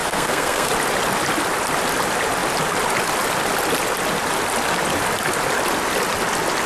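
Small mountain creek running steadily over rocks, an even wash of flowing water, with a few faint clicks.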